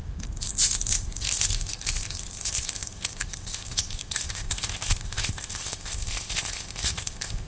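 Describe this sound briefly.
A twist-wrapped milk soft candy being unwrapped by hand: its plastic wrapper crinkles and crackles as the twisted ends are undone and it is peeled off the candy.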